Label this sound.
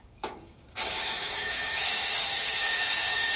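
cordless drill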